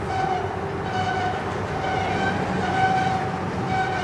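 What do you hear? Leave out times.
Freight car wheels squealing against the rails in short, wavering squeals that come and go, over the steady low rumble of the slowly rolling train.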